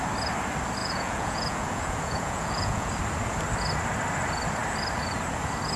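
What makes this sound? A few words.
cricket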